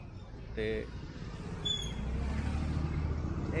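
A motor vehicle engine running nearby, a steady low hum that grows louder about halfway through, over general street noise.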